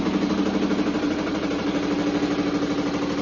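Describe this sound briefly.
Baileigh PH-28HD power hammer running, its ram striking in a fast, steady rapid-fire rhythm over a motor drone as a sheet-metal panel is worked between the dies to raise a large bead.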